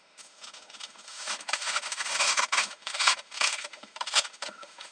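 Cardboard TV box being worked open by hand: an irregular run of scraping, rubbing and rustling of cardboard, heaviest in the middle.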